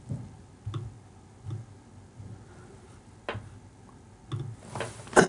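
Sparse soft clicks and taps from a computer mouse and keyboard, spaced a second or so apart, with a louder short burst of noise near the end.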